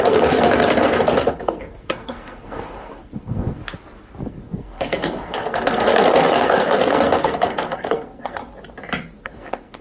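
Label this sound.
sewing machine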